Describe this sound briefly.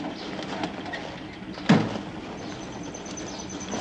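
Outdoor ambience of birds chirping and steps crunching on a gravel driveway.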